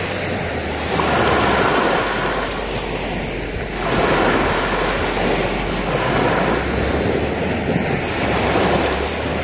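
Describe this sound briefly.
Small sea waves breaking and washing up a beach.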